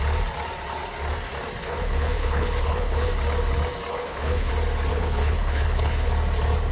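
Kubota DC-105X combine harvester's diesel engine running steadily under load as the tracked machine crawls over a raised field bund, with a steady whine over a low rumble. The loudness drops briefly about half a second in and again around three and a half seconds in.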